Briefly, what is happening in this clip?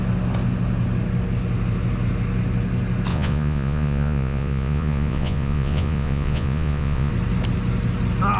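Diesel fuel running from a pump nozzle into a truck's tank on the nozzle's lowest flow setting, over a steady low hum, with a few light clicks.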